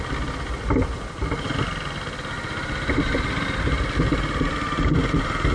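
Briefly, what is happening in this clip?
Honda C70 underbone motorcycle running while being ridden, its small four-stroke single-cylinder engine steady under road and wind noise, with a few short knocks.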